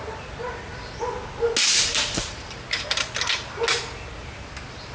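Uragan 2 PCP air rifle firing a single shot of a 33-grain Zan slug about two seconds in, followed about half a second later by one sharp knock. Then a quick run of clicks as the biathlon cocking handle is worked to chamber the next slug.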